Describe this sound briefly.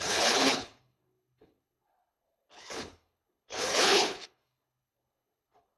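Cordless drill-driver driving screws, in about ten short runs of its motor with pauses between; several runs end in a brief louder burst.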